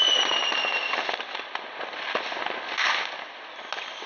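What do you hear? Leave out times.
New Year's fireworks: rockets and firecrackers keep banging and crackling.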